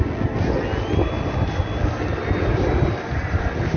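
Electric ducted-fan motor of an RC jet, the Habu STS, whining faintly as it flies by at a distance. The thin whine rises about half a second in and then holds steady, under louder wind rumble on the microphone.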